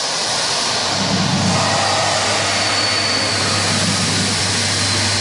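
Burmeister & Wain DM884WS-150 eight-cylinder two-stroke marine diesel engine running, a loud dense mechanical noise with a steady low hum that sets in about a second in.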